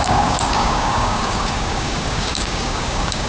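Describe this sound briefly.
Knitting needles clicking faintly as stitches are knitted in the round, about five small irregular clicks.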